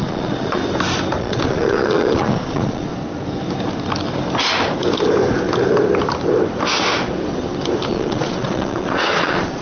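Steam iron pressing a crease into trousers on an ironing board: three short hisses of steam, about two and a half seconds apart, with soft fabric rustle as the iron is pressed and lifted between them.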